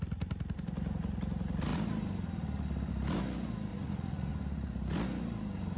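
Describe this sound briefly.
BMW R100 RS air-cooled boxer twin running through twin SC Project stainless silencers with their dB killers fitted. It is just started and idling.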